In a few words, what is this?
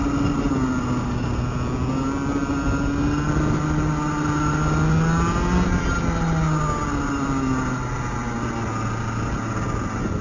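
kart engine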